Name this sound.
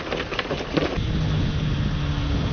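motorcycle engine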